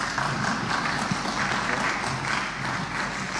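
Audience applauding, beginning a moment in and continuing steadily, to welcome the next speaker to the podium.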